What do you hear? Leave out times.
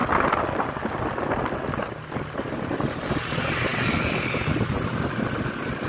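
Wind and road noise from riding a motorcycle at speed, a steady loud rush.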